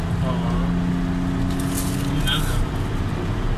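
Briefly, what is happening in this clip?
A car's engine and road noise heard from inside the cabin while driving at speed, the engine note shifting up and down with the revs.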